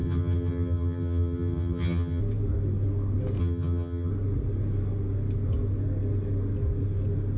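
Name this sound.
impact wrench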